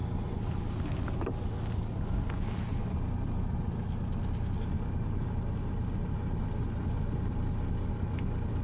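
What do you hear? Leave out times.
Honda 30 hp four-stroke outboard running steadily at low trolling speed.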